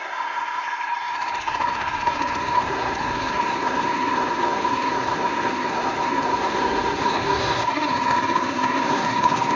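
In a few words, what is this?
milling machine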